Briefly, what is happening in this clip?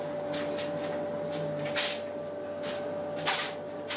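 Woodworking-shop sounds.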